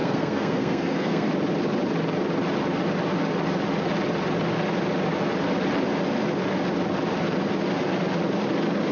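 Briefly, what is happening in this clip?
Helicopter hovering close overhead during a winch-cable hoist: loud, steady rotor and engine noise.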